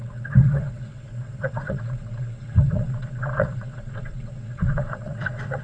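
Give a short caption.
Water slapping and knocking against the hull of a drifting center-console fishing boat, in irregular slaps with a few louder ones, over a steady low hum.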